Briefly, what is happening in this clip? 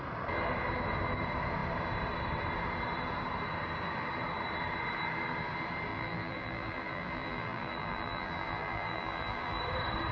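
Airbus A330 jet engines at taxi power: a steady high whine over a rumble.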